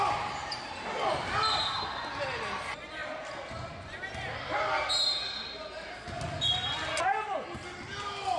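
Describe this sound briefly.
A basketball being dribbled on a hardwood gym floor, with players and spectators calling out and chattering throughout, echoing in a large gym.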